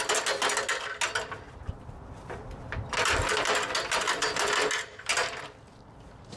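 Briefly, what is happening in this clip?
A 24-foot extension ladder's fly section being hauled up by its rope.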